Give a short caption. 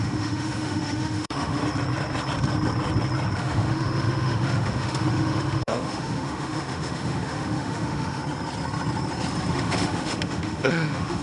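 Yamaha outboard motor idling steadily, a low hum with a thin high whine over it.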